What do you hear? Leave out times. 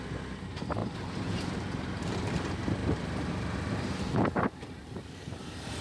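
Ride inside a moving auto-rickshaw.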